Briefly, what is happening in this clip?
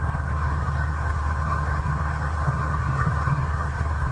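Light aircraft's piston engine droning steadily, heard from inside the cockpit under the canopy, with a deep even hum and no change in pitch.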